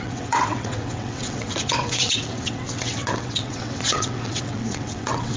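Pickleball rally: a run of about ten sharp pops as paddles strike the plastic ball and the ball bounces on the hard court, coming irregularly every half second to a second.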